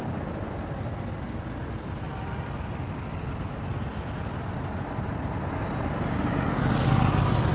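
Steady low rumble of road traffic, swelling louder near the end as a vehicle goes by.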